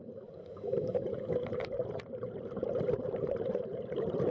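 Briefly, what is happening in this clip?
Muffled underwater rush and gurgle of scuba divers' exhaled bubbles from their regulators, recorded underwater.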